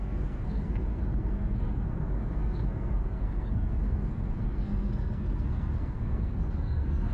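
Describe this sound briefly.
Car driving, heard from inside the cabin: steady low rumble of engine and tyre road noise.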